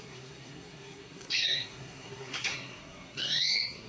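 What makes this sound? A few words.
canary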